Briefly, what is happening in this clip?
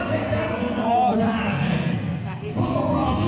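Indistinct chatter of many voices echoing in a large hall.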